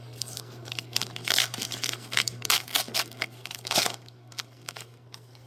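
Trading card pack wrapper torn open and crinkled by hand: a quick run of short crackling rips for about three and a half seconds, easing off to a few light rustles near the end.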